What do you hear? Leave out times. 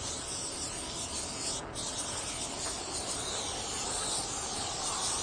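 Aerosol spray-paint can hissing in long bursts with short pauses between them as lines are sprayed onto a corrugated metal wall.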